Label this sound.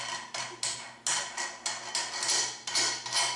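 spring compressor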